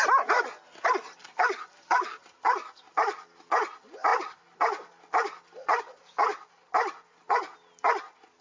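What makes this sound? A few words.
dog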